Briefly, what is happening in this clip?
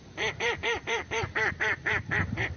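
Live decoy hen duck quacking to call in drakes: three single quacks.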